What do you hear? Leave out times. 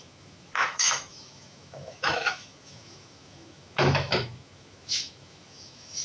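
A spoon clinking and knocking against a bowl and a blender jar: several separate short clinks as spoonfuls of sugar are added to fruit in the jar.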